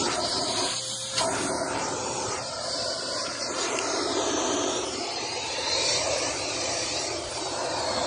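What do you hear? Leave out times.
Vacuum cleaner running with a hose nozzle pushed over carpet, sucking up crumbs and debris; the air rush changes as the nozzle moves and presses on the carpet.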